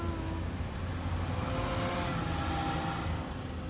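Steady low rumble of a taxi's engine and road noise heard from inside the cab while it idles and creeps in stop-and-go traffic.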